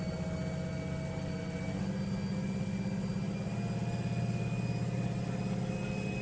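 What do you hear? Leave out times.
Cabin sound of a Karosa B961 articulated city bus under way. The diesel engine rumbles under a whine that rises slowly in pitch as the bus accelerates.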